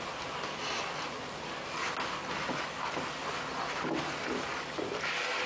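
Soft handling noises at a whiteboard as the written board is cleared: a few light knocks, the loudest about three and a half seconds in, then a short rubbing swish near the end.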